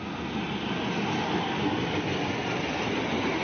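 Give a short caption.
Diesel-hauled passenger train passing close by through a station at speed.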